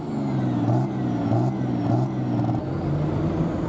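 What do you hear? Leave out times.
Diesel farm tractor engine running at high revs under heavy load while pulling a weight-transfer sled, its pitch climbing.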